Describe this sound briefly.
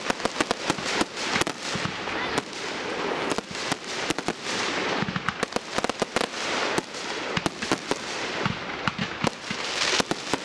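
Fireworks display: a rapid, continuous string of bangs and crackles from aerial shells bursting.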